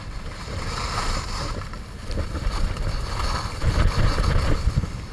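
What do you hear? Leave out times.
Skis sliding and carving down a groomed slope.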